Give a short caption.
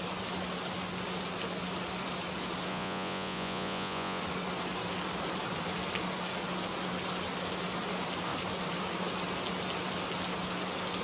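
Steady rain falling, with a continuous low tone running underneath it: a frequency track made to be heard on headphones rather than in mono.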